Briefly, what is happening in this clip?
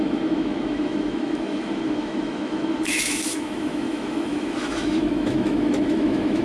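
A steady mechanical hum, with three short hissing bursts.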